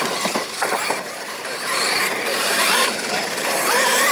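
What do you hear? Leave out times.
Losi LMT radio-controlled monster trucks racing, their electric motors whining and sliding up and down in pitch as the throttle is opened and eased off.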